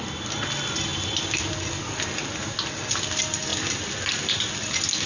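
Chopped garlic frying in a little oil in a kadai: scattered crackles and pops that grow busier toward the end as the garlic starts to bubble.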